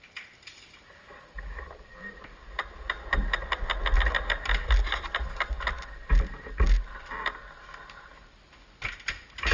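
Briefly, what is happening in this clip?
Giant Trance mountain bike being wheeled along by hand, heard through a camera clamped to its rear stay: a rumble and knocks carried through the frame, with the rear hub's freewheel clicking rapidly as the wheel rolls without pedalling.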